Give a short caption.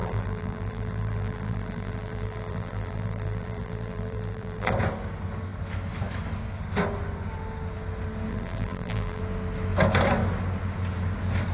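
Hitachi hydraulic excavator running steadily as it digs dirt.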